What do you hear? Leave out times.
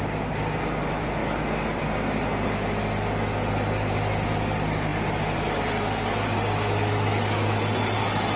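150 kg industrial drum washing machine running.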